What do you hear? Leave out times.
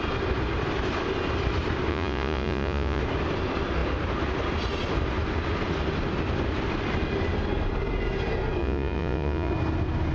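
A loaded freight train of ethanol tank cars rolling steadily past on jointed track: a continuous wheel-and-rail rumble with clickety-clack.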